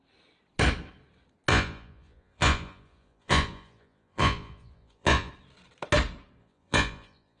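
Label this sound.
sledgehammer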